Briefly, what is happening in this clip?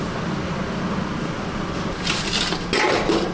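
Metal cookware clattering and scraping in bursts: a steel wok, a wire fryer basket and a metal spatula knocking together. Underneath runs a steady low hum of kitchen equipment.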